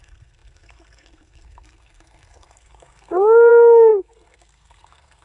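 A single drawn-out, wolf-like howl, just under a second long, about three seconds in, rising slightly and falling away: the cry of a dog that turns out to be injured.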